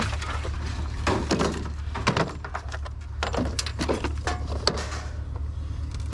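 Irregular knocks, clacks and rattles of scrap items and cords being handled and shifted in a pickup truck's ribbed bed, over a steady low rumble.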